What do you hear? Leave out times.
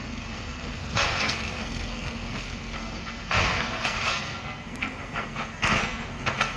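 Diesel engine of a backhoe loader running steadily during building demolition.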